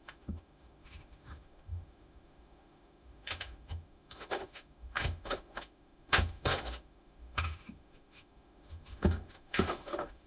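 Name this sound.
knife sharpener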